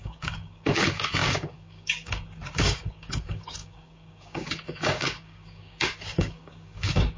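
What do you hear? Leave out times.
Pieces of cooked tripe and beef dropped into a plastic tub of pepper sauce and stirred with a spoon: irregular wet squishes, knocks and scrapes of the spoon against the tub, over a faint low hum.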